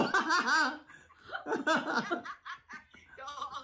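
People laughing together: a loud burst of laughter at the start, another about two seconds in, then trailing off quieter.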